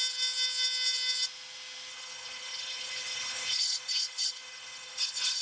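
Handheld pen-type rotary grinder running at a steady high whine, with a stretch of harsher grinding noise in the middle as it cuts into the surface of a motorcycle body part, smoothing it out before filler goes on. The whine breaks off and comes back a few times as the tool is worked.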